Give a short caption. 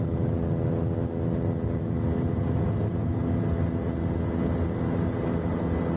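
Helicopter in flight: a steady, loud engine and rotor drone made of several steady hum tones.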